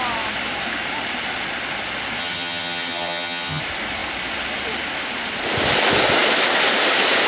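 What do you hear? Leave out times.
Water spilling over a low stone weir on a stream.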